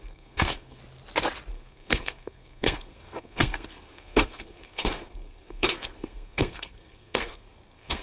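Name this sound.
footsteps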